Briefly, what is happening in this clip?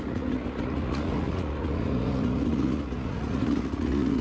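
Dirt bike engine running under way, its pitch rising and falling repeatedly as the throttle is worked.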